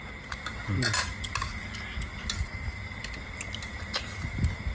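Spoon and ladle clinking now and then against a steel serving tray and ceramic plates, a few separate light clicks spread over several seconds.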